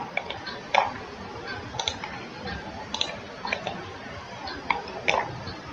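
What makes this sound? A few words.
computer mouse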